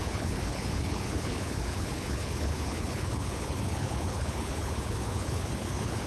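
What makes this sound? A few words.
floodwater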